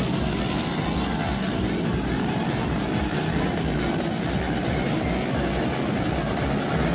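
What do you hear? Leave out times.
Cubcross underbone motorcycles racing on a dirt track, their small engines revving at a distance over a constant low rumble.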